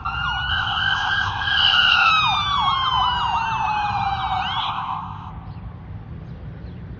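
Ambulance siren: a wailing tone that rises for about two seconds and then slides down, with a fast warble laid over it, loudest about one and a half seconds in and cutting off suddenly about four and a half seconds in. A low rumble of the vehicle and road runs underneath.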